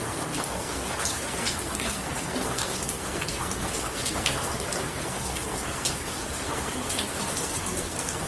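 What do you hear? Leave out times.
Steady rain falling, with many small drop impacts ticking on a surface over a continuous hiss.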